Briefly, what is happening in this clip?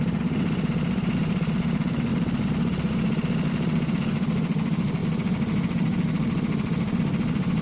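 Small single-cylinder engine of a racing kart idling steadily right by the microphone.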